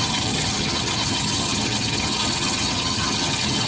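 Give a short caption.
Home aquarium water and aeration running: a steady hiss of bubbling, trickling water with a low steady hum underneath.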